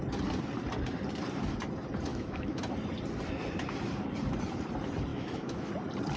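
Wind on the microphone and choppy water lapping against a small boat's hull, a steady rushing noise with a few light knocks.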